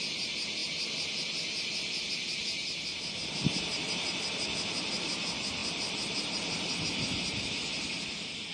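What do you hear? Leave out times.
A dense, steady chorus of cicadas, a high pulsing buzz.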